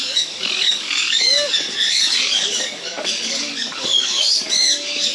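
A flock of parrots squawking and chattering, many high-pitched calls overlapping.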